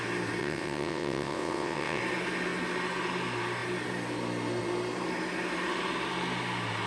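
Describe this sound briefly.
Hoover Convertible U4401 upright vacuum, fitted with a 12-blade metal fan and a metal beater-bar brushroll: a few clicks.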